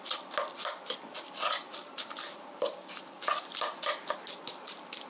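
Metal spoon clinking and scraping against a stainless steel bowl while mixing seasoned ground pork: a string of irregular sharp taps, several a second.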